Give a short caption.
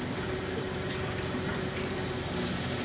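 Hitachi 670 LCH excavator's diesel engine running steadily at working revs.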